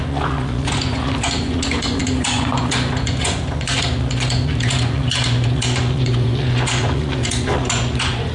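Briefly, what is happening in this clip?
Ratchet wrench clicking in short, irregular runs as a 5/8 spark plug socket on an extension backs a spark plug out of the outboard's cylinder head, with a steady low hum underneath.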